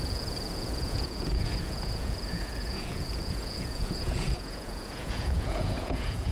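Steady, high-pitched insect trilling over a low wind rumble on the microphone, with two sharp clicks near the end.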